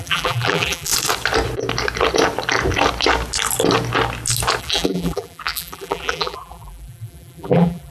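Close-mic chewing of a melon-flavoured glutinous rice cake (mochi) that was frozen and then partly thawed, with dense wet, crunchy clicks for about five seconds before it quiets down. A single sharp, loud sound comes near the end.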